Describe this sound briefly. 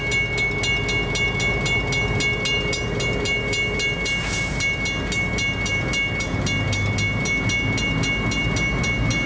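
Level crossing's electric bell ringing rapidly and without a break while the crossing is activated.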